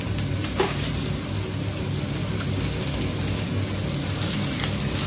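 Pork steaks sizzling on a cast-iron griddle plate: a steady frying hiss with an occasional pop.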